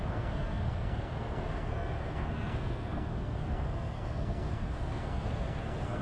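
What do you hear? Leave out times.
Steady, unbroken noise of a moving road vehicle: engine running with a heavy low road rumble.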